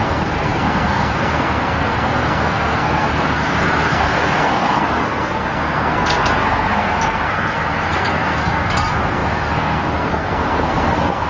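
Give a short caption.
Hyundai tracked excavator's diesel engine running steadily while it works a demolition grab on the brickwork.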